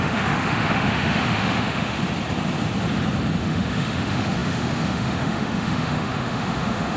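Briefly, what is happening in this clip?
Ocean surf.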